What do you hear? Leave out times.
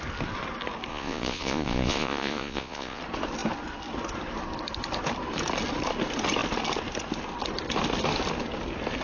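Mountain bike riding downhill on a forest trail: tyres rolling over dirt, roots and stone slabs, the bike rattling and knocking over bumps.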